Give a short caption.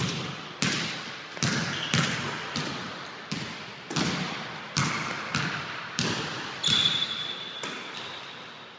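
Basketballs bouncing on a hardwood gym floor.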